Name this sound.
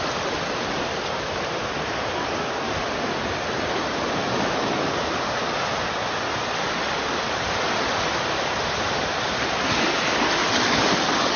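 ocean surf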